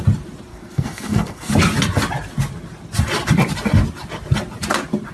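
Cat's paws thumping and scratching on cardboard as it swats at a white object poking up through a hole: an irregular run of soft knocks and scrapes.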